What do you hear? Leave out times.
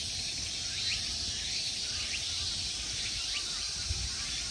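Summer insect chorus, a steady dense high-pitched buzz.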